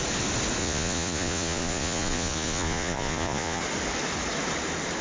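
Heavy winter swell breaking on a rocky shore: a loud, continuous roar of surf, with wind on the microphone.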